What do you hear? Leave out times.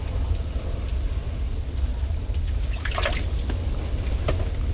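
Ice-fishing rod, reel and wet line handled over the ice hole.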